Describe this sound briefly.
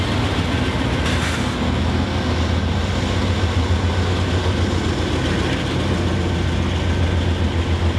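A string of Norfolk Southern GE and EMD six-axle diesel-electric freight locomotives passing close by: a loud, steady, deep engine drone with the rumble of wheels on rail.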